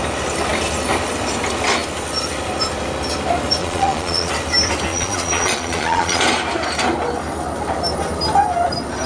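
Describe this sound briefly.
A hydraulic crawler excavator working: its diesel engine runs steadily under load, with scattered short squeaks and a few knocks from the arm, bucket and tracks.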